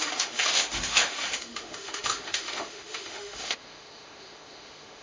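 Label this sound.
bag rustling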